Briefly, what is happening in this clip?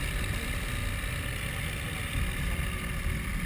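A de Havilland Chipmunk's piston engine running steadily at low power, heard from inside the cockpit.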